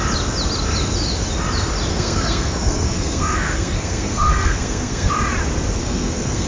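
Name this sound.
crow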